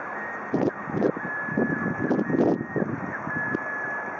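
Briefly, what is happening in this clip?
Train running through the station, with irregular clacks and knocks from its wheels on the track over a rumbling running noise.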